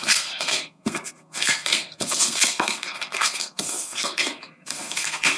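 Playing cards being slid and picked up one by one off a wooden table: irregular short scrapes and taps, the sharpest a little after four and a half seconds in.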